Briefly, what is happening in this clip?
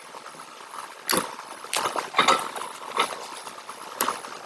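Computer mouse button clicking: about eight sharp single clicks at irregular intervals over a faint steady hiss.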